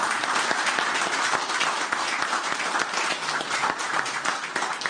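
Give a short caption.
A small audience applauding.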